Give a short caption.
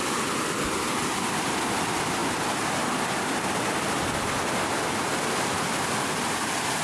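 Steady rushing of flood water, an even, unbroken noise.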